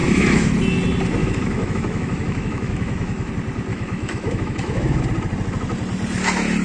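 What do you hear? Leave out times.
TVS Radeon's 110cc single-cylinder engine running unevenly as it runs dry of fuel.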